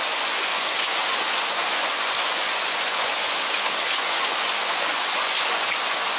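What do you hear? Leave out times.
Steady rain falling, drops pattering on a surface.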